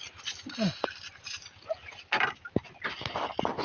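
Scattered sharp knocks and clicks from gear being handled aboard a small boat, with a cluster of several taps in the second half.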